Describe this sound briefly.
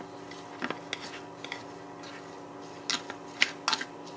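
Utensils clinking and scraping against a rice cooker's inner pot as food is stirred and scooped: many short, irregular clicks, with a steady hum underneath.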